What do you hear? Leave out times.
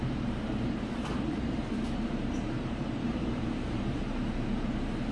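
Steady low rumble and hum inside a Seoul Line 1 subway train car standing at a station platform.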